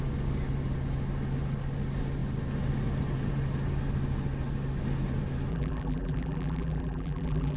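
Helicopter in flight, heard from inside the cabin: a steady, loud drone of engine and rotor with a constant low hum.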